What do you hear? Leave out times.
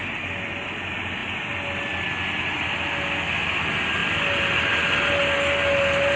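Fuel tanker truck passing slowly at close range on wet asphalt: diesel engine running and tyres on the wet road, growing gradually louder.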